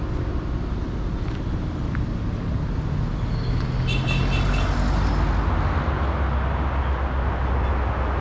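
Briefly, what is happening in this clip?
Street traffic noise: a steady low rumble of car engines and tyres from vehicles driving and passing.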